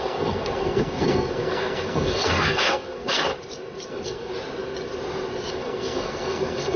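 Benchtop mini mill running with a steady hum after its end mill has gone through the Delrin. Three sharp knocks come close together about two and a half seconds in.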